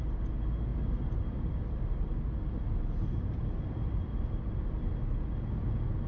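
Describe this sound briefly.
In-cabin sound of a Dacia Sandero Stepway 1.5 dCi four-cylinder turbodiesel cruising steadily, a low engine drone mixed with tyre and road noise. A faint steady high whine and an occasional light tick sit on top.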